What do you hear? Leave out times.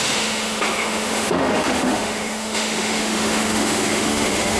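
Forge shop machinery running steadily.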